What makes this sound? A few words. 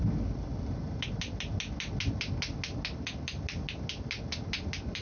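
hands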